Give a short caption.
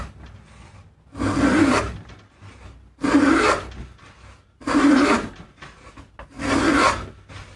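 Antique D R Barton wooden plow plane cutting a groove along the edge of a wooden board, one rasping stroke after another.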